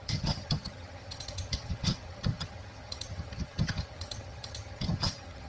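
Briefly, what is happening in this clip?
Computer keyboard being typed on in irregular short runs of keystrokes.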